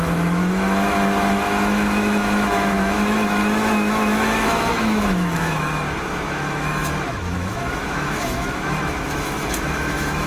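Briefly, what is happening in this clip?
Rally car's engine heard from inside the cockpit at full stage pace, its pitch climbing and dropping through upshifts and downshifts.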